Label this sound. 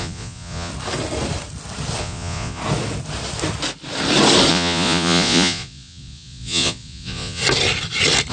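bread peel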